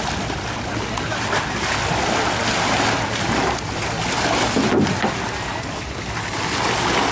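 Small waves washing and lapping onto a rocky shoreline beside a floating pontoon, rising and falling in swells, with a short louder wash about four and a half seconds in.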